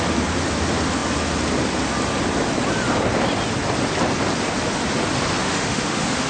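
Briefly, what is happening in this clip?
Powerboat engines running under a steady rush of wake and waves, with wind buffeting the microphone.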